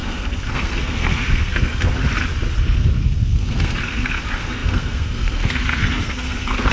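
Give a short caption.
Wind buffeting the camera microphone on a Trek Remedy 9.8 full-suspension mountain bike riding fast down a rocky dirt trail, a heavy rumble that rises and falls with speed. Tyres roll over dirt and stones, with frequent sharp knocks and rattles from the bike.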